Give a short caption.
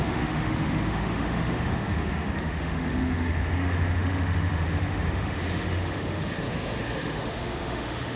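DSB IC4 diesel multiple unit moving away along the track, a steady low rumble of its diesel engines and wheels slowly fading as it recedes.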